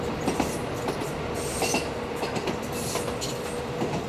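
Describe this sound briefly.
A Budapest HÉV MXA electric suburban train running on its track.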